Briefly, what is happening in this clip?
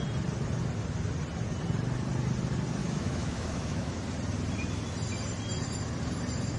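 Steady hiss with the low hum of a motor vehicle's engine passing along a flooded street.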